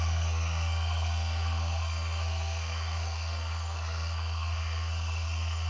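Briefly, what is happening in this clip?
Rupes Bigfoot dual-action polisher running steadily with a low hum, buffing a gloss black car panel with a small pad.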